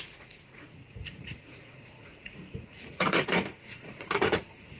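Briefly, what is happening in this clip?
Small knife cutting a melon into wedges: scattered crisp cuts and light clinks against a plate.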